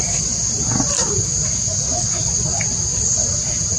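Insects shrilling steadily on two constant high pitches, with one sharp click about a second in and a low rumble underneath.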